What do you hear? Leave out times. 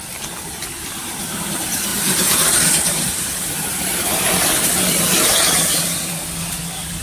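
A motorbike approaching and passing along the road.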